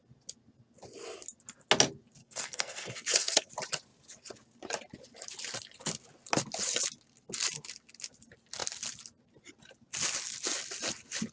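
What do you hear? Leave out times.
Cardboard trading-card box and foil card-pack wrappers being handled, with irregular bursts of rustling, crinkling and tearing throughout.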